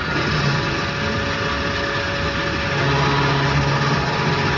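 Petrol pump dispensing fuel into a car: a steady mechanical hum over a rushing noise, the low hum growing a little stronger about two and a half seconds in.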